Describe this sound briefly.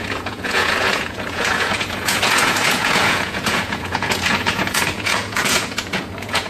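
A plastic bag of shredded cheese crinkling as it is shaken and squeezed while the cheese pours out.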